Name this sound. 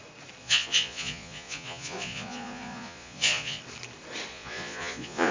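human voice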